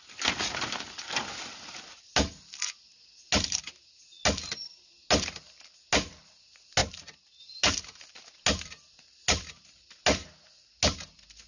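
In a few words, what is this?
wood chopping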